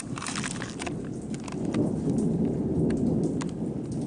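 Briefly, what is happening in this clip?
Rain falling steadily with drops pattering.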